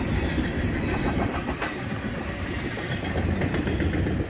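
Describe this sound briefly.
BNSF train rolling past.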